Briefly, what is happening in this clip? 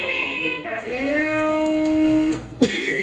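Voices from a played video clip: talk.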